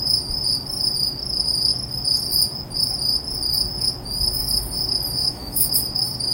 Night 3 (Loop)
Crickets chirping in the night.
ambianca, ambience, ambient, chirp, cricket, crickets, field-recording, insects, nature, night, nighttime, outdoors, outside